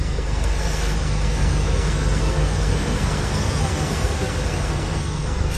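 Vehicle on the move: a steady low engine and road rumble under an even hiss of road or wind noise.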